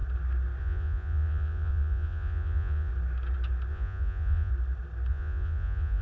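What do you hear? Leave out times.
Car heard from inside the cabin by a dash camera: a steady, loud low rumble of engine and road noise, with no change through the stretch.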